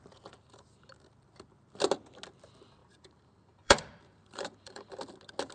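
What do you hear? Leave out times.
Scattered sharp metallic clicks and small rattles from fitting Cherry Max blind rivets into an airframe bracket and working them with a hand rivet puller.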